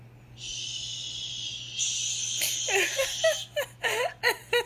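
A high, steady tone for about two seconds, then rapid high-pitched giggling laughter in short bursts from about three seconds in.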